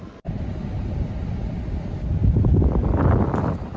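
Low rumble inside a car's cabin, with wind on the microphone. It breaks off for an instant just after the start, then grows louder past the middle before easing.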